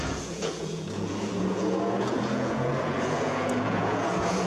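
A motor vehicle engine running with a steady low hum that swells about a second in and then holds.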